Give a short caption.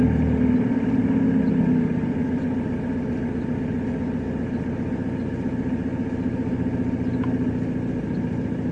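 A car's combustion engine starting and settling into a steady idle.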